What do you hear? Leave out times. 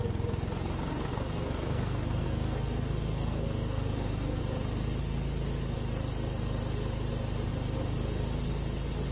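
Wood-Mizer LT10 bandsaw mill running steadily while its blade cuts through a maple log on a scalping pass.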